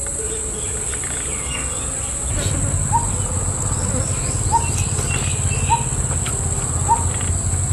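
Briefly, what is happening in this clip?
Rural outdoor ambience: a steady, high-pitched insect drone.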